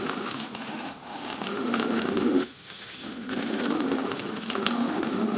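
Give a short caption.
Water gushing from a garden hose in a steady hiss.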